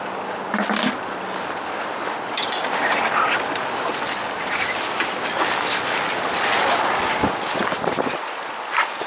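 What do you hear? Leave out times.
Light knocks, taps and scraping from a large melon and a plastic cutting board being handled on concrete, over steady outdoor background noise.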